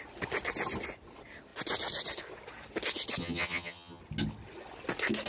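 Scraping and rubbing against the glass front of a badger's enclosure, in about five short bursts with quiet gaps between them.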